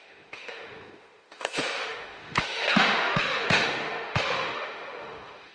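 Shotgun fire on a driven game shoot: a quick run of about six shots between about one and four seconds in, some close and loud, others fainter and further off, after a couple of faint distant shots near the start. The reports echo and die away over the last second or so.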